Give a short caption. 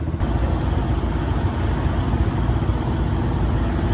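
Motor scooter engine and passing city traffic, heard from the back of a scooter.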